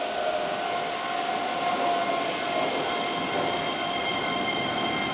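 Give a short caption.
Keihan 13000-series electric train pulling into a station and slowing, its wheels rumbling under several steady high-pitched whining tones. The sound grows gradually louder as the train comes closer.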